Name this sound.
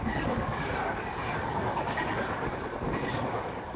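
train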